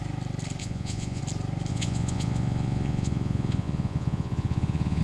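Small automatic motor scooter engine running at low speed as it rides toward the listener: a steady fast putter that gets louder from about three and a half seconds in.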